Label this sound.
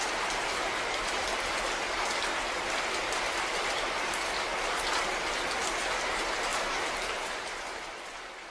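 rain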